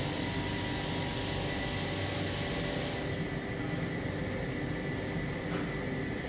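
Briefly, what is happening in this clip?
Haemmerle TS12 hydraulic guillotine shear running, its hydraulic pump motor humming steadily, with several sharp clunks as the machine cycles.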